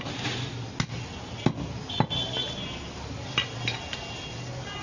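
Heavy butcher's knife chopping goat meat on a wooden log chopping block: sharp single chops spaced about half a second to a second apart, with two lighter knocks later on.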